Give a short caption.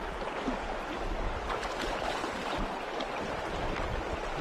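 Shallow creek water rippling over gravel, with small splashes in the water.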